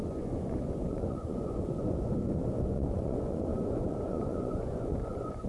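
Wind buffeting the microphone of a camera on a mountain bike descending a gravel singletrack. Under it is a dense low rumble, and above it a thin steady whine that comes in just after the start and fades shortly before the end.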